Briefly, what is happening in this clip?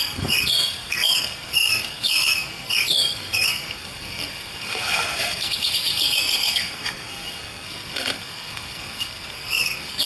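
A songbird singing.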